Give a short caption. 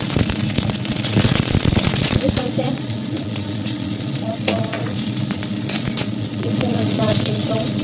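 Chopped onion and ginger sizzling as they fry in oil in a stainless steel pan.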